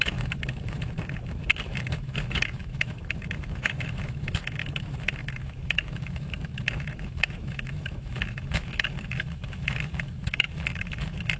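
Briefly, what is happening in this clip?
Wheelchair rolling along a rough, unfinished path.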